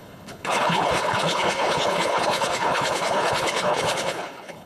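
VW Transporter T4 2.5-litre five-cylinder TDI diesel engine being cranked by its starter motor for a compression test. It spins over with a fast, even chugging for about four seconds, then winds down, with a sharp click just after it stops.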